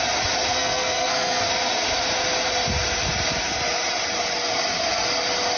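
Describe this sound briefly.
DeWalt wet/dry shop vacuum running steadily with a constant motor whine as it sucks up algae-green water through its hose and floor wand.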